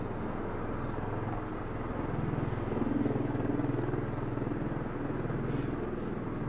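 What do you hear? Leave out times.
Bell Boeing V-22 Osprey tiltrotor in helicopter mode, its twin proprotors and turboshaft engines making a loud, steady drone as it hovers low and descends to land.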